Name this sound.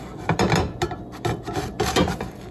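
spatula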